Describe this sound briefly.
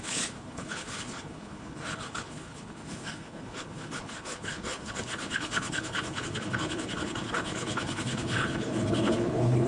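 A soft pastel stick scratching and rubbing in repeated strokes across rough Fabriano soft-media paper as the dark fur is shaded.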